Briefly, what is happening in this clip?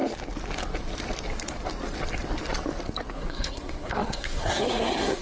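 Close-miked mouth sounds of a person biting and chewing soft bread dipped in milk.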